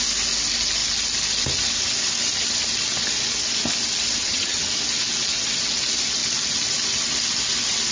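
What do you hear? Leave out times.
Flour-dredged sardines shallow-frying in hot oil in a metal pan, giving a steady sizzle.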